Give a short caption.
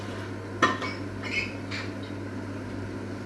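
Metal pots, pans and utensils clinking and clattering in a run of about ten sharp knocks.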